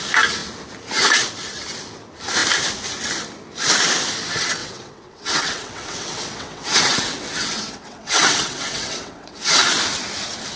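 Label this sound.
scythe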